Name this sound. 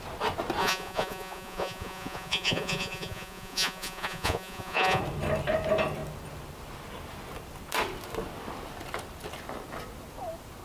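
handling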